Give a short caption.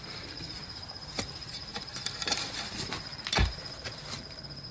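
A metal hoe blade chopping into dry, clumpy soil in irregular strokes.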